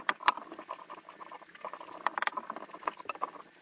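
Clothes iron spreading hot wax over the base of a snowscoot board: a scratchy rubbing with irregular light clicks and crackles.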